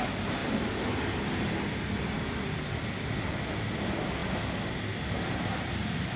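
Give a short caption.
Steady car-wash background: an even rushing hiss with a low motor hum beneath it.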